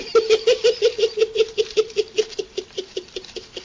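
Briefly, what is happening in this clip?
A man's high-pitched, uncontrollable giggling laughter.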